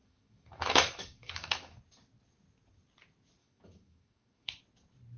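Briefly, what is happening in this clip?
Small sharp taps and clicks of resin diamond-painting drills being picked up and pressed onto the adhesive canvas with a drill pen.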